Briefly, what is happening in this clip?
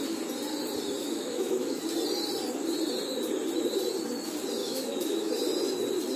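A flock of domestic pigeons cooing together in a continuous overlapping drone, with faint high chirping over it.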